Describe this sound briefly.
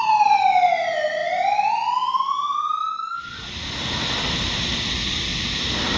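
Emergency siren wailing slowly, rising, falling and rising again.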